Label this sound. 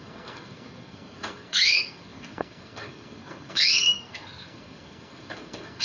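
canary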